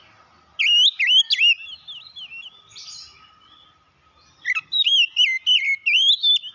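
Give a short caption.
Oriental magpie-robin singing.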